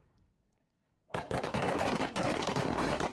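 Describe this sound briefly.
Rapid gunfire from several M4-pattern carbines shooting at once: dense, overlapping shots in strings with short pauses.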